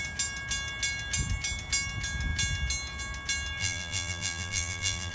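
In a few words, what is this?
train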